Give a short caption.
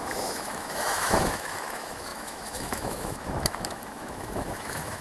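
Mountain bike riding over a leaf-covered dirt trail: a steady rushing noise with scattered rattles and clicks from the bike.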